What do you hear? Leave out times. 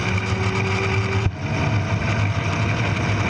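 The electric drive of a modified Power Wheels racing kart, heard onboard at speed.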